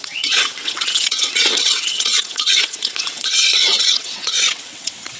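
Metal spatula scraping and stirring cashews and raisins in a metal wok, in repeated irregular strokes with a light sizzle as they fry in ghee.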